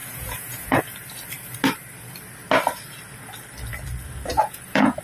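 Five short, sharp knocks as whole shrimp are tipped from a plastic tub into a wok of simmering sauce and pushed around with a wooden spatula. The first three come about a second apart, and two more come close together near the end.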